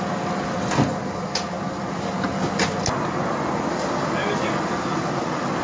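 Ambulance idling with a steady hum, broken by sharp clacks of a stretcher being loaded into the back: one about a second in and two close together near three seconds, the second of these the loudest.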